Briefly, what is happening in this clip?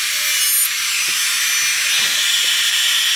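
Saeshin Strong 210 nail drill with its 105L handpiece running at high speed in a steady high whine.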